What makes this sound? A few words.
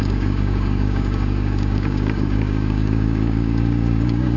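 motorcycle engine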